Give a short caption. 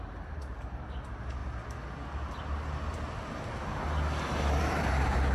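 A motor vehicle driving past on a city street.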